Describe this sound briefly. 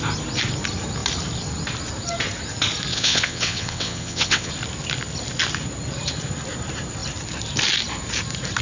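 A steady high-pitched insect drone, with scattered short taps and scuffs of footsteps on a concrete road.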